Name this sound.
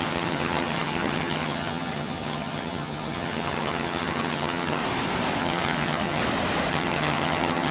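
flood water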